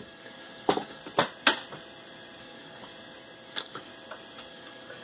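Clicks of a Fluke 83 multimeter's rotary selector switch being turned. There are three sharp clicks about a second in and a fainter one near four seconds.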